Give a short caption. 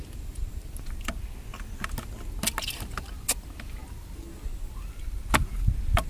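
Scattered small splashes and knocks as hands and eels move in a plastic bucket of shallow water, over a low rumble.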